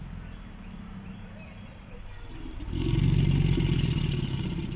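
American alligator growling, a deep low rumble as part of its courtship display. It is moderate at first, swells to its loudest about three seconds in, then eases off near the end.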